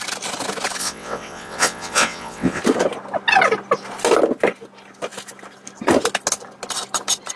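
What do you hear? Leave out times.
Chef's knife chopping onion and sausage on a cutting board: a series of irregular sharp taps as the blade hits the board, with quiet talking in between.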